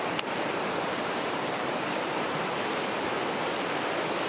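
Fast-flowing river water rushing steadily over riffles, with a brief click about half a second in.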